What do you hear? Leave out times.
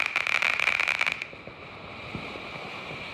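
Ground fountain fireworks spraying sparks.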